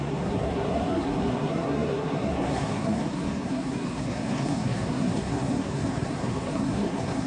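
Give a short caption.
Forage harvester's diesel engine running steadily at close range, a constant loud low hum with a faint whine coming and going over it.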